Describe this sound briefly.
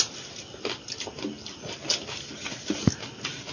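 Close-up eating sounds: wet chewing and lip smacks as rice and chicken gravy are eaten by hand.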